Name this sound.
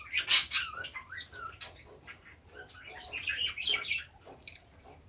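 bird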